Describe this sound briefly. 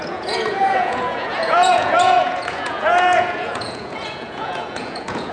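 Basketball being dribbled and bounced on a hardwood gym floor, with short shoe squeaks and indistinct shouting voices of players and spectators echoing in the gym.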